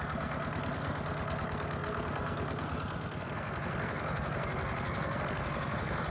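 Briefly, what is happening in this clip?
Kubota walking tractor's single-cylinder diesel engine running steadily under way, a fast even chugging of firing knocks heard close up from the operator's position, its level shifting a few times as the throttle or load changes.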